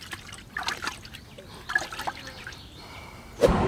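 Water splashing and trickling in a plastic bait bucket as hands move around in it, in short irregular sloshes. About three and a half seconds in, a louder, steadier rush of noise starts suddenly.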